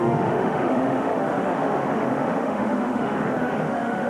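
NASCAR stock car V8 engines running on track after the finish, several steady engine notes over constant background noise.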